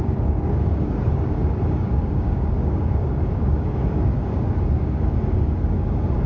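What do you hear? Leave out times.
A car's road and engine noise heard from inside the cabin while driving: a steady low rumble from tyres and engine, with a faint steady hum above it.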